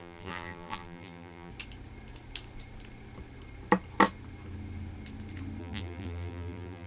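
Small hard clicks of Beyblade parts being handled and fitted together, then two sharp knocks in quick succession about three and a half seconds in as the assembled top is set down on the wooden table.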